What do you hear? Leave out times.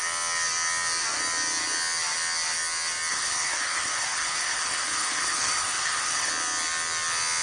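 Cordless electric pet clippers running steadily while trimming the hair on a cocker spaniel's muzzle and chin, a continuous buzzing whine with a bright hiss. The pitch sags slightly now and then as the blade meets the coat.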